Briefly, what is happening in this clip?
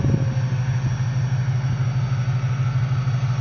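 Off-road vehicle crawling up rock.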